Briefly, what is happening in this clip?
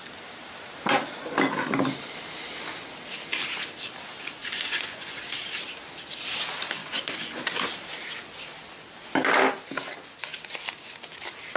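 Thick, stiff birch bark being handled and cut with sturdy scissors: irregular snips, crackles and small clicks of metal.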